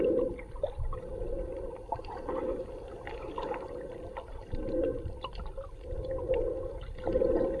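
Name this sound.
water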